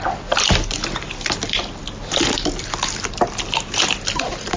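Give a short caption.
Clear slime mixed with red glitter slime being squished, stretched and pressed by hand in a bowl.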